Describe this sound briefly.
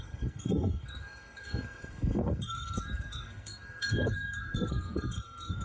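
Tubular wind chime ringing in gusty wind, its tubes sounding in repeated clusters of clear, sustained notes.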